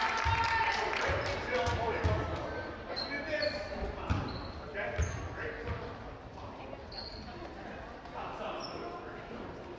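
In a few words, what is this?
basketball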